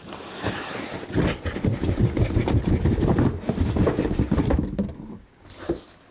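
Cardboard filament boxes being pulled out of a large shipping box and handled: a dense run of scraping and rustling with small knocks, fading about five seconds in, then a single tap.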